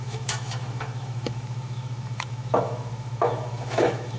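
Several light knocks and clinks of an old rusty metal pail being turned over in the hands and set down on a table, over a steady low hum.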